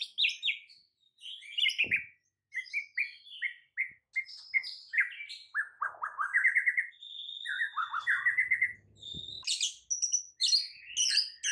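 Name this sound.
shama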